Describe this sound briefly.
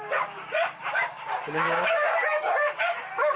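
A pack of boar-hunting dogs baying and yelping without a break, many voices overlapping.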